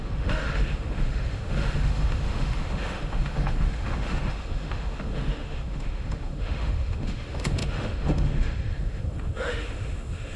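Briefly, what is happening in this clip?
Wind buffeting an action camera's microphone on a moving mountain bike, with scattered clicks and rattles from the bike over the trail.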